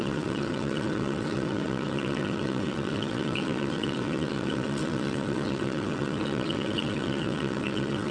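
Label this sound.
aquarium pump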